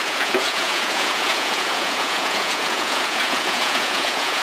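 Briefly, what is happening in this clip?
Rainbow trout thrashing and splashing at the surface of a netted pen in a feeding frenzy, a steady churning splash of water with a few small sharper splashes.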